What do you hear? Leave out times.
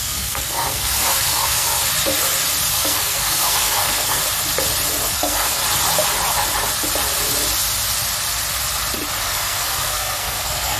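Spice paste sizzling in hot oil in a non-stick wok, stirred and scraped with a wooden spatula, with scattered small knocks.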